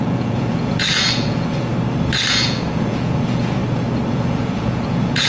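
An iPad camera app's simulated shutter sound, played three times as the capture button is tapped: about half a second in, again about a second later, and once more near the end.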